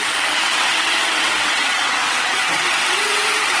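Chicken breasts searing in butter in a very hot skillet, giving a steady, even sizzle.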